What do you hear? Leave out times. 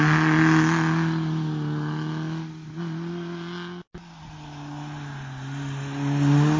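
Race car engines revving hard, the pitch climbing and dropping again and again through gear changes and lifts off the throttle, the sound swelling and fading as cars come closer and pull away.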